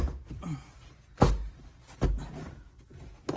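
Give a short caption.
A car's rear seat being shoved and pressed back into its mounts.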